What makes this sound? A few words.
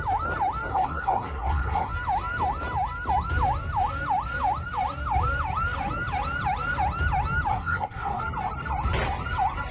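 siren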